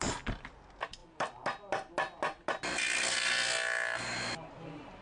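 A quickening run of about a dozen sharp clicks, as a hand tool is worked on a stitched leather soccer-shoe upper, then a spinning wheel grinding the lasting margin of a lasted leather shoe for about a second and a half, stopping abruptly.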